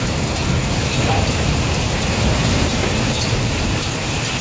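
Steady storm roar: wind rumbling on the microphone over an even hiss of heavy rain.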